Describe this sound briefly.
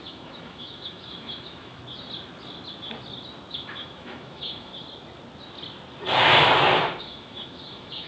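Birds chirping with many short, high calls over a steady outdoor background.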